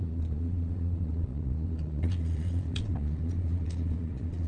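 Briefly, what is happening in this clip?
Steady low rumble of a vehicle driving, engine and tyre noise on a wet road.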